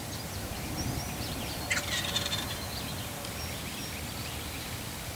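A wild turkey gobbler gobbles once, a short burst of rapid rattling notes about one and a half seconds in. Faint songbird chirps sound in the background.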